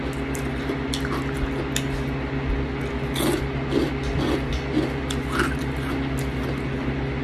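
A person chewing fried banana with closed lips, making soft wet mouth clicks and lip smacks, most of them in the middle. Under it runs a steady low hum.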